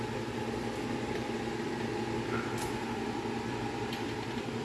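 Steady machine hum from a running motor, with a faint click about three seconds in.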